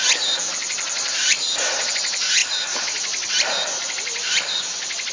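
Cicadas singing: a high, pulsing buzz that swells in a repeated phrase about once a second.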